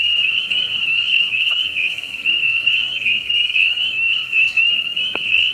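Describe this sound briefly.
A chorus of spring peepers: many male frogs giving short, high, rising peeps that overlap into a steady chorus.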